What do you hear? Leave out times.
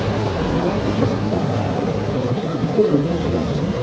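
Outboard motors running at speed as boats cross choppy inlet water, with waves and spray splashing and wind buffeting the microphone.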